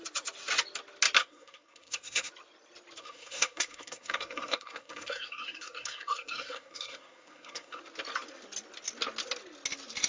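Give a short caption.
Irregular knocks and clicks of hand work and handling on a pine-plank mezzanine deck on a steel frame, coming at uneven intervals, with a faint wavering low tone underneath.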